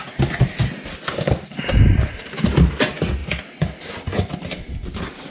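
Cardboard shipping box being opened by hand: flaps pulled back and the cardboard knocked and scraped in irregular thumps, loudest about two and three seconds in.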